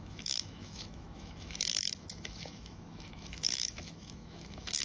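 Ratcheting wrench clicking in four short bursts about a second and a half apart, turning the screw of a chain press tool that is pressing the outer plate of a rivet master link onto a motorcycle chain.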